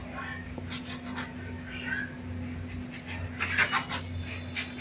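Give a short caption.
Flat paintbrush loaded with acrylic paint scratching across canvas in short bursts of strokes.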